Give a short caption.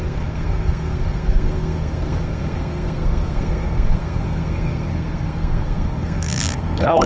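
Spinning reel being cranked to retrieve a spinnerbait, its gears whirring steadily.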